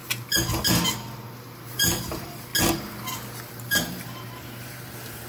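Window shaking in the gusting wind: about five sharp, irregularly spaced knocks with a squeaky ring as the frame rattles, over a steady low hum.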